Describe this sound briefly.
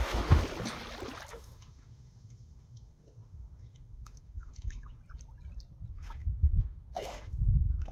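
Water sloshing and splashing.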